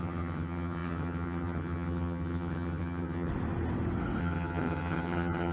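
Box truck's engine running as it pulls through an intersection and drives past. It grows louder as it nears, and its engine note comes through more clearly about three and a half seconds in.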